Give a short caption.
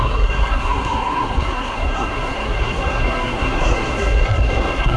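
Metro train running: a steady low rumble with an electric motor whine that slowly falls in pitch.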